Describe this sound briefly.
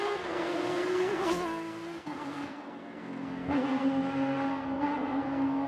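Porsche 997 GT3 rally cars' flat-six engines revving hard as they race past, the note climbing and dropping again and again through gear changes.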